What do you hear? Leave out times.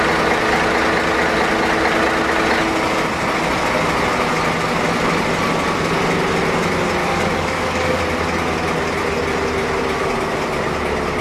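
SNCF BB 67400 diesel locomotive's V16 engine running steadily, heard close up in the engine room, its pitch slowly sinking in places as the engine speed eases.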